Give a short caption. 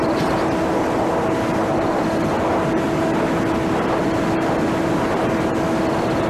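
Small electric RC airplane's brushless motor and propeller in flight, a steady whine at an unchanging pitch over a rush of wind noise.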